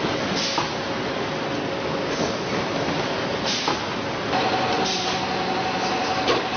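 Core veneer composer machine running steadily, with short bursts of hiss about every one and a half seconds and a steady whine that starts about halfway through.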